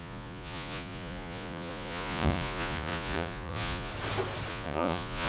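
Off-camera handling noises with a few short knocks: one about two and a half seconds in and two near the end, the last the loudest.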